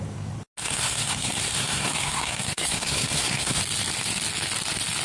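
Egg, sauce and Japanese tofu sizzling in a hot frying pan: a dense, steady crackle that starts suddenly about a second in, after a quiet start.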